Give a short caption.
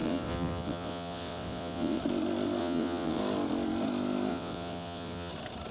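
Enduro motorcycle engine heard from the rider's seat.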